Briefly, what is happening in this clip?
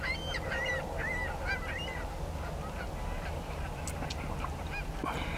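Canada geese honking.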